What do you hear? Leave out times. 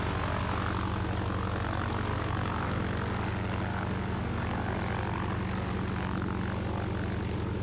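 Noorduyn Norseman's Pratt & Whitney R-1340 nine-cylinder radial engine and propeller running steadily.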